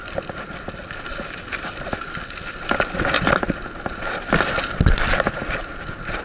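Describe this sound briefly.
Mountain bike riding over a rough trail, picked up by a chest-mounted SJ4000 action camera: tyre and drivetrain noise with irregular rattles and knocks as the bike hits bumps.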